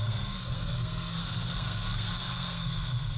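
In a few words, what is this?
car engine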